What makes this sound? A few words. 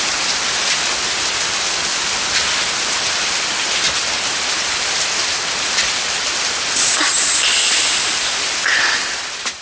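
noise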